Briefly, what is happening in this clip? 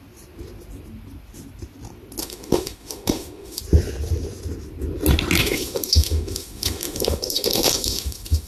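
Thin plastic shrink-wrap being torn and peeled off a plastic toy capsule by hand, crinkling and crackling in repeated bursts.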